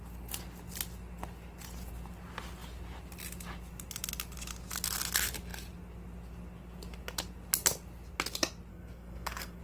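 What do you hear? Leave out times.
Plastic takeout containers, lids and a spoon being handled.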